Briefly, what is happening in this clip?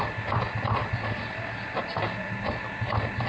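Kitchen knife slicing a cucumber on a wooden cutting board.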